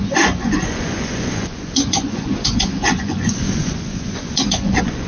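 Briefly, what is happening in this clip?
Computer mouse clicks: about a dozen sharp, faint clicks, often in quick pairs, at irregular intervals over a low room hum.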